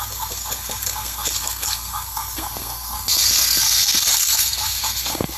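Motorized toy train engines stalled head-to-head on plastic track, their motors humming with rapid clicking, about five ticks a second, as they push against each other. A burst of hiss about three seconds in and a sharp knock near the end.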